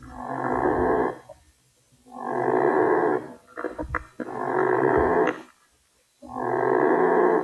Utena, Lithuania, underwater creature
some underwater creature recorded with hydrophone
10 August 2013